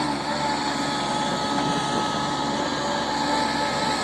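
Engine of a small articulated loader working a log grapple, running steadily with a constant drone and a thin high whine.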